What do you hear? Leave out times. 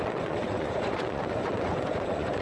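Steady road noise of a vehicle travelling at highway speed: tyre and wind noise without letup, with now and then a faint tick.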